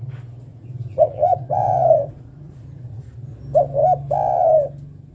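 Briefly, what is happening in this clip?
Spotted dove cooing.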